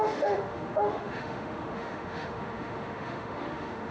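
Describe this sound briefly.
A dog barking in short, sharp barks, in three bouts of three or four barks each.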